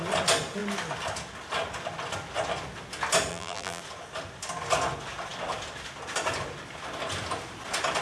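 Scattered sharp metal clicks and clinks, one or two a second, as bumper bolts are started by hand into the chrome rear bumper's mounting brackets.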